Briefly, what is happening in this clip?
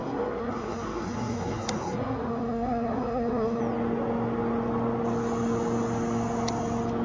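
Military attack helicopter flying overhead: a steady engine and rotor whine that grows louder as it approaches.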